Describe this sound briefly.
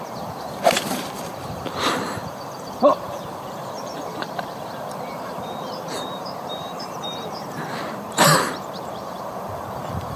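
A golf iron striking a ball off the tee.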